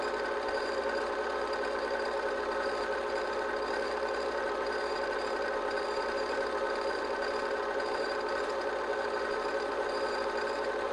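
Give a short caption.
Film projector running, a steady mechanical whir and hum with a few held whining tones.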